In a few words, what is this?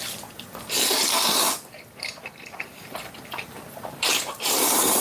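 noodle slurping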